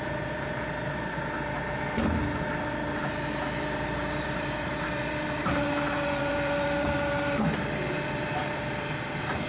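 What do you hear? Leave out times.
Hydraulic pipe end forming machine running: its pump motor hums steadily, with sharp knocks several times as the clamp and forming cylinders move.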